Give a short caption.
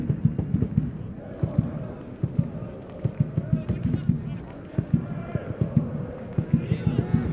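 Football stadium sound.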